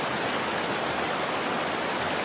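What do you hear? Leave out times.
Small rocky mountain stream rushing and tumbling over boulders and little cascades, a steady full rush of water.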